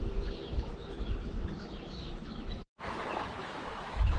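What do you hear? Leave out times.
Small creek flowing, a steady rush of water over shallow riffles, with a few low rumbles on the microphone.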